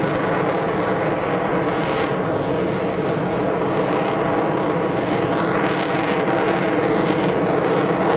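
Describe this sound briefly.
Jet Waco biplane (Taperwing Waco with a radial piston engine and a jet engine slung underneath) flying aerobatics.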